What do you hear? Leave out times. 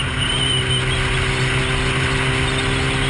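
Sport motorcycle's engine running under steady throttle, its pitch rising slowly as the bike gathers speed, with heavy wind rushing over the helmet-mounted camera.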